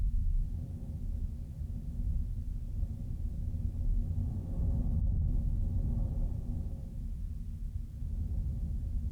Luttons, UK - fires out ... mics in ...
fires out ... mics in ... lavalier mics in the stove and the sound of the draught up the chimney ...
Helperthorpe, Malton, UK, 12 March 2019